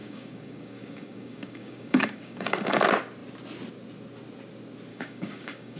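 Rustling and clattering of objects being handled, in two loud bursts about one and a half and two and a half seconds in, in an otherwise quiet room.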